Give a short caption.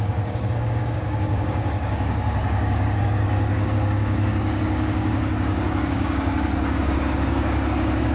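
Class 55 Deltic diesel-electric locomotive, its two Napier Deltic two-stroke engines running with a steady low drone as it moves slowly past.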